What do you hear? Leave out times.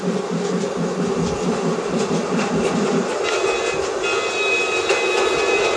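Miniature ride-on train running along a garden railway track as it approaches.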